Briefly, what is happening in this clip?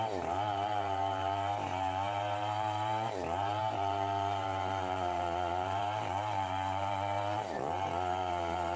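Stihl MS 381 two-stroke chainsaw running at full throttle, cutting through a thick teak trunk, its pitch dipping briefly a few times as the chain is loaded.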